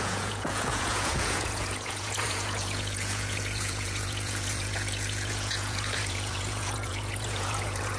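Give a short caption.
Pond aeration air stones bubbling steadily in the water, with a steady low hum underneath.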